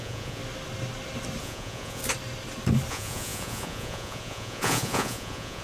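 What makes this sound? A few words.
tabletop knock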